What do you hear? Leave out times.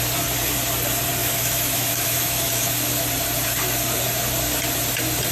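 Vegetables and sliced meat sizzling steadily on a hibachi griddle, an even hiss over a low, constant hum.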